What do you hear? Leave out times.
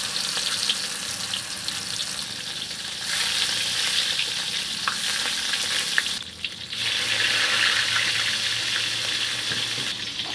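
Whole fish deep-frying in hot oil in a wok.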